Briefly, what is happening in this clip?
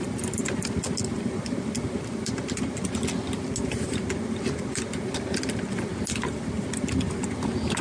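Scattered sharp clicks and light rattles of Lego Technic plastic parts being handled and pressed together, with a few louder snaps among them, over a faint steady hum.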